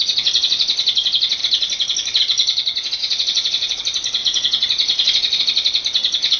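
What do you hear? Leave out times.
Lovebird singing its ngekek: long unbroken runs of high, very rapid rattling chatter.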